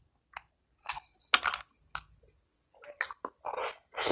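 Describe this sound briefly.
Mouth chewing and biting into a waffle sandwich filled with a sausage and coleslaw.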